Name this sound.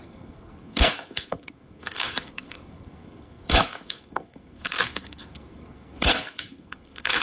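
airsoft revolver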